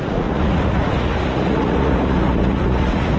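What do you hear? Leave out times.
Rushing whitewater of a river rapid, a steady churning roar, with wind buffeting the microphone.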